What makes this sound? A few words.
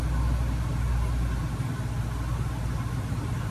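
paving machinery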